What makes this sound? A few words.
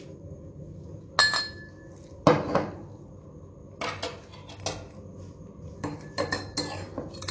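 spatula scraping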